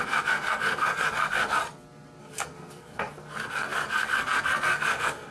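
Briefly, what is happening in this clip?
A StewMac curved fret-crowning file rasping back and forth on nickel fret wire, rounding the flat landing left on top of the frets after levelling. There are five spells of quick filing strokes with short pauses between them, and a few light clicks in the pauses.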